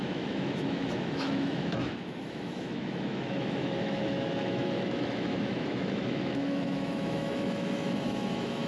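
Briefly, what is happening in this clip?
Kubota compact track loader's diesel engine running steadily as the machine moves and dumps loads of dirt.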